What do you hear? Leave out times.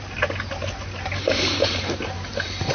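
Dog lapping and eating from a bowl.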